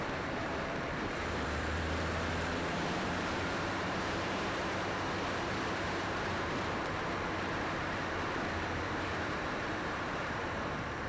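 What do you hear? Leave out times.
Suzuki Swift race car at racing speed, heard from a low-mounted onboard camera: loud, distorting wind rush over the microphone covers the engine running hard, whose pitch shifts in steps with gear changes.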